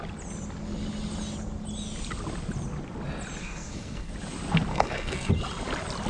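Kayak paddling: paddle strokes in the water with dripping and swishing, and two sharp knocks about five seconds in.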